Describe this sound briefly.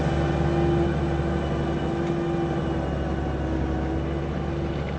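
Diesel engine of a Case IH four-wheel-drive tractor pulling earth scrapers passes close by and its steady running fades gradually as it moves away.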